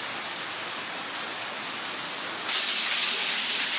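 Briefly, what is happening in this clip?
Heavy rain falling steadily on lawn, paving and shrubs, a continuous hiss of drops.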